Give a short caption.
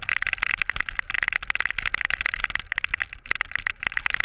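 Radio-controlled car's motor and gears whining steadily as it drives through snow, with rumbling from the bumps.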